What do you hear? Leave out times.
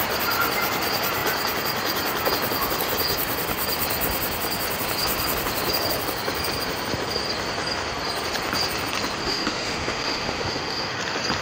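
Crickets chirping in a steady, regular rhythm over an even background hiss.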